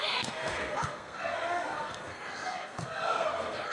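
Volleyball being struck during a rally in an arena: a sharp hit about half a second in, another near one second and a third near three seconds, over steady crowd noise with scattered voices.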